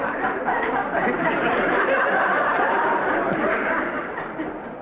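Many voices at once: a murmur of chatter mixed with chuckling, which dies away near the end.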